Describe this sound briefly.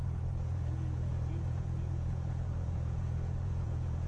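Cessna 172 SP's four-cylinder Lycoming IO-360 piston engine and propeller idling steadily, heard from inside the cabin as a constant low drone.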